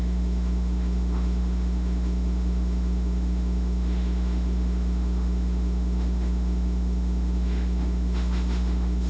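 Steady electrical mains hum, with a few faint clicks near the end.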